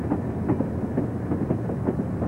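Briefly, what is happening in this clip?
Diesel locomotive approaching with its engine running steadily.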